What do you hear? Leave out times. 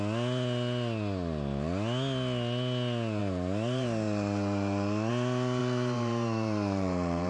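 Gas chainsaw at full throttle bucking a log into rounds. The engine pitch sags and recovers again and again as the chain bites into the wood.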